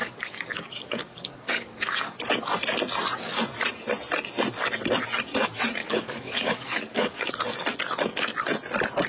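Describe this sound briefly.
Close-up wet eating sounds of spicy ramen noodles and octopus: slurping and chewing with a dense, continuous run of smacks and clicks.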